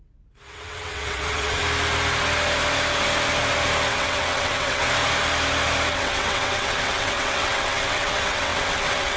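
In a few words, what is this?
power tool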